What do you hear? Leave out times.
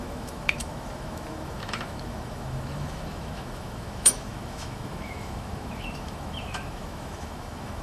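A few light clicks and taps of small metal parts, screws and a tool being handled.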